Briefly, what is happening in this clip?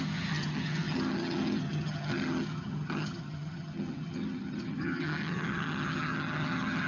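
Dirt bike engines revving, their pitch rising and falling repeatedly as riders accelerate and shift along the track, with more than one bike at times.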